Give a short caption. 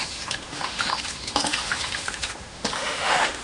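Raw fish pieces being mixed by hand with a thick wet turmeric and spice paste in a steel bowl: irregular wet squishing with small clicks and scrapes against the metal.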